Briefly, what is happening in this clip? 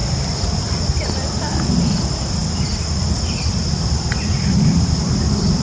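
Steady high-pitched chorus of insects, likely crickets, over a low rumble.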